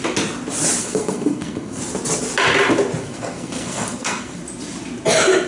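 Papers and small objects handled at a lectern: scattered rustles and knocks, a sharp knock about two and a half seconds in and two louder ones close together near the end.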